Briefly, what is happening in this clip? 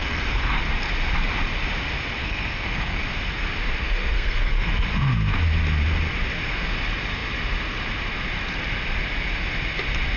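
Steady outdoor wind and surf noise.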